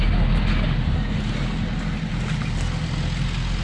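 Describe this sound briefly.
Beach ambience: a steady low rumble.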